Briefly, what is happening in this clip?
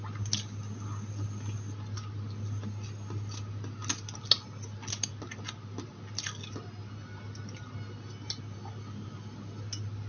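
Close-miked chewing and wet mouth sounds of a person eating soft idli with chutney, with scattered sharp clicks over a steady low hum.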